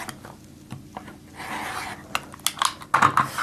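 Rotary cutter slicing through layers of quilting fabric along an acrylic ruler on a cutting mat: two short rasping cutting strokes, one at the start and one about one and a half seconds in. These are followed by a cluster of sharp clicks and knocks as the cutter is set down on the table and the ruler is shifted.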